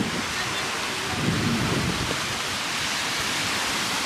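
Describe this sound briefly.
Strong wind blowing across the microphone: uneven low rumbling buffets over a steady rush of wind.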